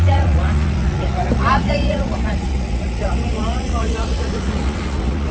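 A small hatchback car's engine running steadily close by, a low even hum, with children's voices faintly over it.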